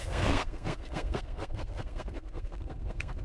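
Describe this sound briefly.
Freezer frost being chewed and crunched in the mouth: a dense run of small crackles.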